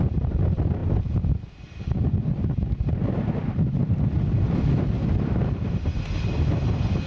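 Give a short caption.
The twin General Electric F404 jet engines of a McDonnell Douglas CF-18 Hornet run with a low rumble as the fighter rolls along the runway, with gusts of wind on the microphone.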